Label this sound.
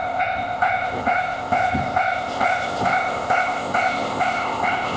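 train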